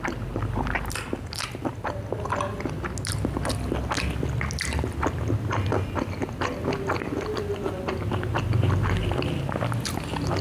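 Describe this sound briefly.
Close-miked eating of ice cream falooda from a spoon: many quick, wet mouth clicks and chewing sounds, with the metal spoon working in a glass.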